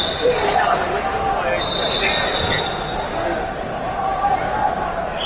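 Referee whistles in a large arena over the chatter of a crowd: long, steady blasts, one about one and a half seconds in and another starting near the end.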